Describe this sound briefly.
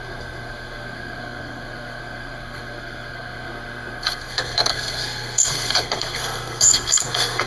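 Kenmore garbage disposal motor humming steadily while being run to burn it out.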